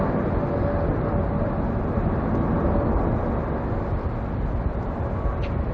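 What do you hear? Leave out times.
Jet engine noise of a departing DHL Boeing 777 freighter climbing away after takeoff, from its twin GE90 engines: a steady low rumble with a faint whine, slowly fading.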